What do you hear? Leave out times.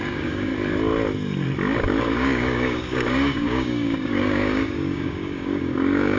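Single-cylinder off-road racing engine heard from on board, revving up and down as it is ridden hard along a dirt trail.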